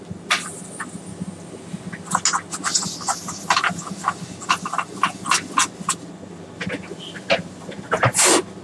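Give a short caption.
Irregular sharp clicks and light knocks of hard objects being handled.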